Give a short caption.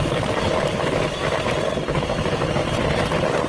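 Bluesky electric hand mixer running steadily, its beaters working flour into cake batter.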